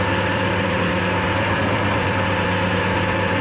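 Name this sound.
lathe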